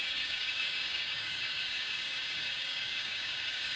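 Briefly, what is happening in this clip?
A steady high-pitched buzzing drone that holds level without a break.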